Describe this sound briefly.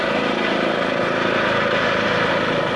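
Eurocopter EC135 police helicopter flying overhead: steady rotor and turbine noise with a constant whine.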